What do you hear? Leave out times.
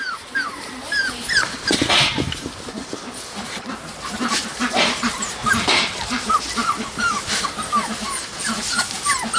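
Australian Cattle Dog puppies whining and yipping over and over in short, high, falling calls, with occasional sharper barks.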